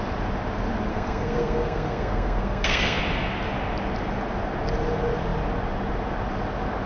Maribor, station hall - afternoon ambience
place revisited
(Sony PCM D50, Primo EM172)